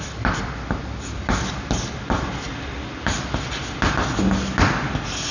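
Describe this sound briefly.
Chalk writing on a chalkboard: a run of irregular short taps and scratching strokes as an algebraic expression is written out.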